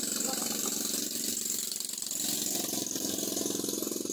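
Liquid pouring and splashing into a plastic basin full of liquid, a steady hiss. An engine runs alongside and grows louder about two seconds in.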